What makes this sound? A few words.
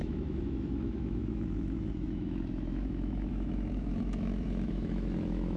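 motorcycle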